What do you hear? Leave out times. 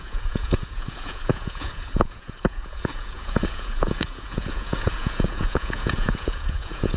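Handling noise from an action camera strapped to a bullmastiff's back as the dog moves about: continual rubbing and wind rumble with many sharp knocks and bumps.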